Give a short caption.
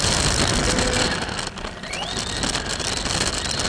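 Onboard sound of a racing RC car, heard from a camera mounted on it: motor and drivetrain whine rising in pitch each time it accelerates, over a steady rattle and hiss of tyres and chassis on the floor. Sharp knocks come throughout.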